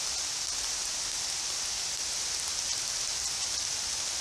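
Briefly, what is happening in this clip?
Steady rain falling on forest foliage, an even hiss with scattered ticks of individual drops.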